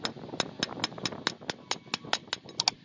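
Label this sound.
ratchet wrench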